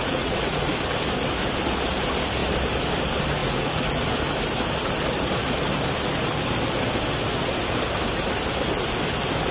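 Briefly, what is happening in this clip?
Small waterfall, two thin streams splashing down a rock face into a shallow pool: a steady, unbroken hiss of falling water.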